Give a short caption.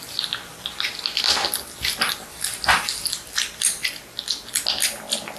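Two kittens eating soft weaning food from ceramic bowls: faint wet chewing and lapping, with many small clicks of mouths and teeth against the bowls.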